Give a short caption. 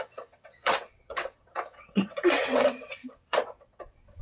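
Irregular light clicks and knocks of toys being handled, a plush toy set into a plastic toy car.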